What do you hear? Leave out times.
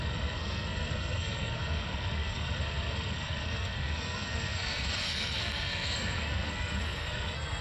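Clyde-GM GM-class diesel-electric locomotives, whose EMD 567 two-stroke diesel engines give a steady low drone, hauling a train across a steel trestle viaduct. The drone sits over the rumble of the passing train.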